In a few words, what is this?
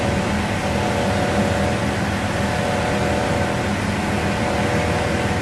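machine hum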